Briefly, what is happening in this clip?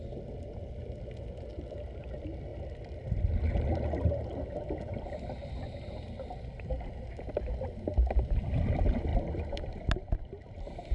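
Underwater sound heard through a camera's waterproof housing.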